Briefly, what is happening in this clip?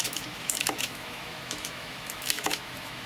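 Keycaps being pulled off a HyperX Alloy FPS mechanical keyboard by hand.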